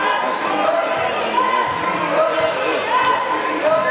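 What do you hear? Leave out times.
A basketball being dribbled on a hardwood gym floor during a game, with voices and calls ringing through the large hall throughout.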